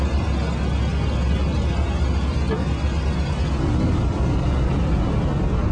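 Motor traffic running steadily, a continuous low rumble of engines and tyres, with a short click near the end.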